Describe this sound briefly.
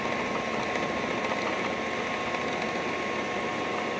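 Ride-on miniature train running steadily along its track: a continuous rumble with a steady high whine over it.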